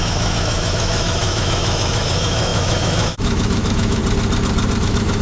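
1965 Dodge D500's 318 poly V8 idling steadily, with a brief break about three seconds in.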